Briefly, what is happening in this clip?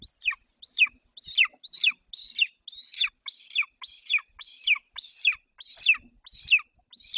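Golden eagle calling.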